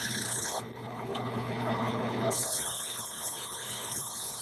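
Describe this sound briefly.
A small wood lathe running with a steady motor hum while a hand chisel turns a wooden bird-call blank.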